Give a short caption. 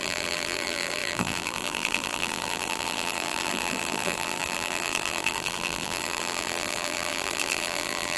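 Electric drill running steadily with a 5/16-inch bit, boring through an outrigger runner rail and cross tube.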